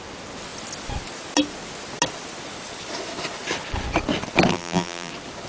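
Handling noise: a few sharp clicks and taps, with soft low bumps between them and the loudest click a little past halfway.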